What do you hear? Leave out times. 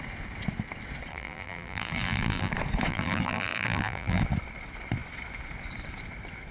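4x4 vehicle driving off-road, heard from inside the cab.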